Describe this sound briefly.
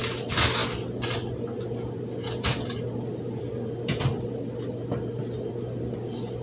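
Kitchen knife cutting the hard core out of cabbage quarters on a chopping board: irregular crunches and taps of the blade and cabbage on the board.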